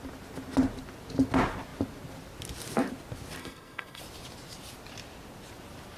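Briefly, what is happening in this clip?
Hands setting an Apple Magic Keyboard and Magic Mouse down on a wooden desk: a few sharp knocks.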